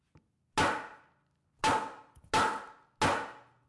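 Claw hammer striking a pine board four times in quick succession, each blow ringing briefly. The blows drive the heads of sheetrock nails lying beneath the board into its underside, so their impressions transfer the drawn lines onto the wood.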